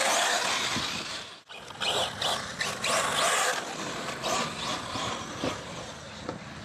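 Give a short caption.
Electric radio-controlled off-road cars, a Traxxas E-Revo among them, racing on a dirt track. Their motors and drivetrains give a high whine that rises and falls with the throttle, over the hiss of tyres on loose dirt.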